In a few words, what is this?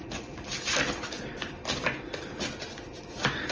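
playing cards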